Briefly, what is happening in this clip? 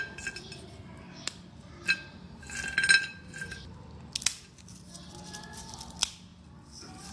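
Crisp fried papri (flour crackers) snapping and crumbling between fingers over a ceramic plate.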